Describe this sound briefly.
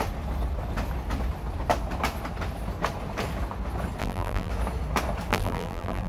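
PeruRail diesel passenger train passing close by: a heavy low rumble.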